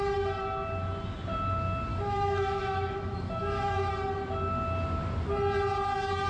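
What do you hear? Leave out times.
Diesel locomotive sounding its multi-tone horn in a long series of repeated blasts, some short and some long, as a warning while approaching a level crossing, over the low rumble of its engine.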